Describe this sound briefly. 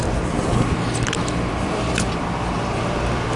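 Steady low hum of the fishing boat's engine.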